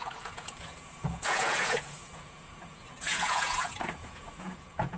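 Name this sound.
pouring water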